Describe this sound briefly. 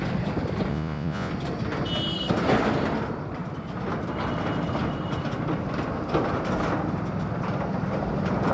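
Road traffic in a jam: a steady low engine rumble.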